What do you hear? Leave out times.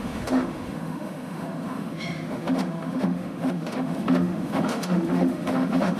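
JCB 3DX backhoe loader's diesel engine running steadily under load while the backhoe arm digs mud.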